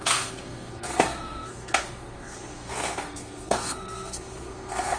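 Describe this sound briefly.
Loose coins, mostly pennies, clinking and sliding on a countertop as they are gathered and sorted by hand, in irregular clatters.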